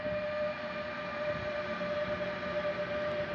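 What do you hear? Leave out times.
TRAXX electric locomotive hauling tank wagons through a station: a steady high whine with overtones from its traction equipment grows louder as it approaches and passes, over the low rumble of wheels and wagons.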